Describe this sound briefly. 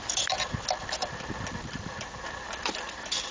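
Antique brass bird-cage clock's movement ticking steadily.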